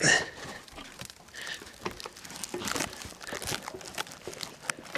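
Irregular crinkling and crunching as a bundle of firewood is picked up and carried, with footsteps on gravelly dirt.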